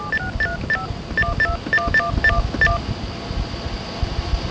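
Telephone keypad (DTMF) tones: a rapid string of about fifteen short beeps over the first three seconds, a new destination number being keyed in after the calling service's prompt. Low line noise continues underneath.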